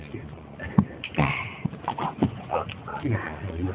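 A dog whining and yipping, fairly quiet, in short bursts that start about half a second in.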